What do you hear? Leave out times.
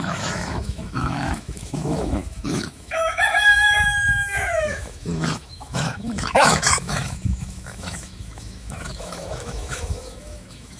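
Puppies growling as they play-fight.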